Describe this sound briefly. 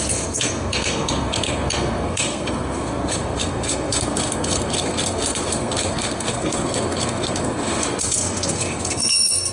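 Screwdriver turning screws out of steel vertical-blind mounting brackets: a steady run of small metallic clicks and scrapes.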